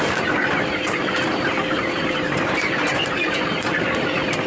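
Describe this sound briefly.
Electric arc welding on steel rods, a continuous crackle with sharp pops, in several runs broken by brief pauses, over a faint steady hum.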